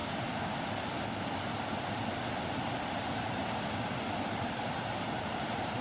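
Waterfall: a steady rush of water pouring over rock ledges into a pool.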